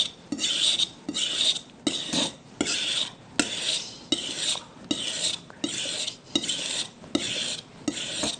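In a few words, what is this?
knife sharpening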